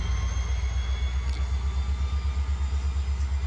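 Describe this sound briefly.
EMD SD40-2 diesel-electric locomotive's turbocharged 16-cylinder engine working under load.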